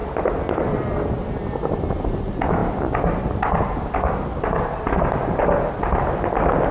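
Aerial fireworks bursting: a fast, irregular series of sharp bangs and pops over a steady low rumble.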